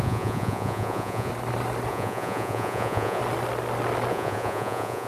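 Marine diesel engine running with a steady low hum, slowly getting quieter.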